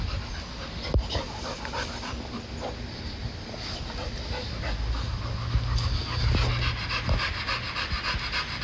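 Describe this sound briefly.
A dog panting steadily.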